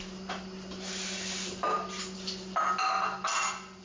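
Metal cookware clanking: a pot or pan and utensils knocked together, with brief ringing. One knock comes about two seconds in, and a quick cluster of them follows about a second later, after a short hiss. A steady low hum runs underneath.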